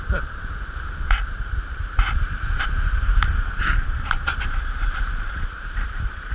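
River water rushing and splashing against an inflatable raft running a small rapid, over a steady low rumble, with several sharp knocks, the loudest about one and four seconds in.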